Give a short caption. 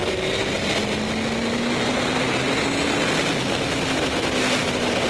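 Honda CBR954RR sportbike's inline-four engine under heavy wind rush on the microphone at track speed.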